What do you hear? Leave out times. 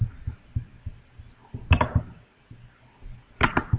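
Computer mouse clicking.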